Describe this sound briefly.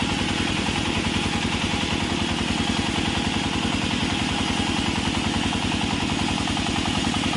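Large cast-iron vertical band saw running steadily while a thick timber beam is fed through it.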